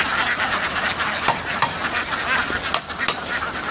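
A large flock of laying ducks quacking all together as they crowd down a wire-mesh ramp off a duck transport boat. A few sharp knocks cut through the calls, twice near the middle and twice near the end.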